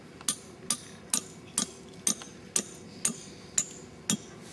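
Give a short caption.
Hammer blows driving a stake into the ground.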